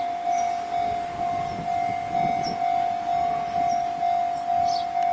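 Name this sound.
level crossing bell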